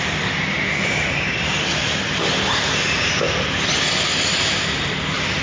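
Radio-controlled off-road car running on a dirt track: a whine that slowly rises in pitch, a hissing rush that swells about four seconds in, and two sharp knocks about a second apart.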